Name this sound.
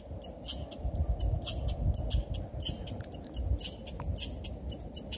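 animal chirps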